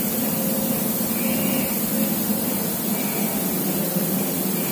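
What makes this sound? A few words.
machine shop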